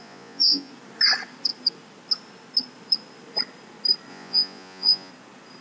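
A faint series of about a dozen short high chirps from a small animal, about two a second, growing fainter toward the end.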